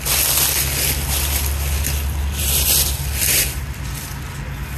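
Wind gusting through dry autumn leaves: two bursts of rustling, one near the start and one about two and a half seconds in, over a steady low rumble.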